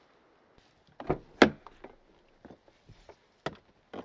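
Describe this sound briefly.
Knocks, clunks and clinks as a Chevrolet Silverado pickup's rear door is opened and gear on the back-seat floor is handled.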